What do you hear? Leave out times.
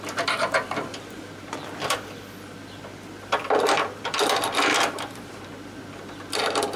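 Metal moped parts being handled: several short bursts of clinking and rattling.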